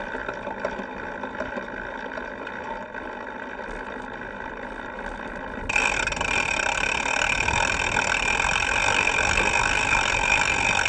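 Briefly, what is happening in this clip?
Cyclocross bike's rear wheel rolling over rough grass and dirt, heard close up from a frame-mounted camera: steady tyre and frame rattle with the rear hub's freehub ticking as the rider coasts, and a few knocks over bumps.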